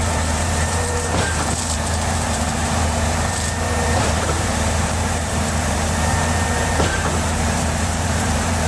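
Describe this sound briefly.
Truck-mounted concrete pump's engine running steadily with a low hum, with occasional knocks from the machinery.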